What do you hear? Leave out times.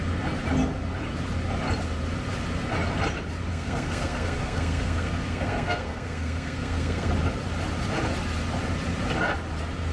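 Heavy excavator's diesel engine running steadily with a low hum and a high whine over it, with occasional knocks and clanks from the work.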